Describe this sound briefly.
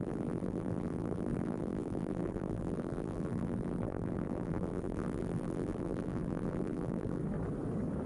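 Steady rumble of wind buffeting the microphone over a moving motorcycle's running engine and tyres on a paved road.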